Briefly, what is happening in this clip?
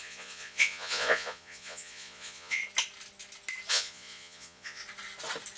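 Quick irregular knocks, taps and clatter of hands and tools working timber skirting board against a wall.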